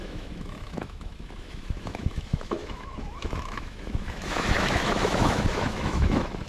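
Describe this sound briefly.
Wind buffeting a GoPro action camera's microphone on a moving bicycle, with scattered knocks and rattles from the bike over the ground.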